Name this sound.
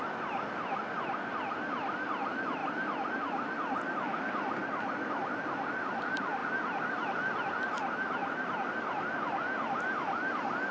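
jet engine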